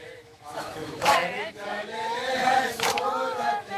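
Men's group chanting a nauha lament into a microphone, the voices resuming after a short breath about half a second in. Sharp strikes of chest-beating (matam) mark the beat, two of them here, evenly spaced about every second and three quarters.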